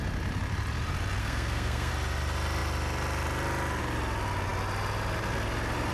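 BMW F750GS motorcycle's parallel-twin engine running at low revs as the bike rides slowly, a steady low engine note with small rises and falls in pitch.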